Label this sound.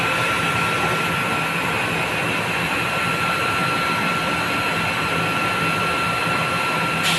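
centrifugal machine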